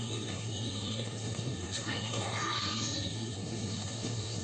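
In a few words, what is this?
kitten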